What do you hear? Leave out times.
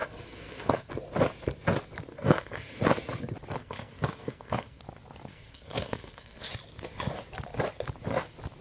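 Close-up crunching and chewing of crispy deep-fried pork loin skewer (kushikatsu) breading.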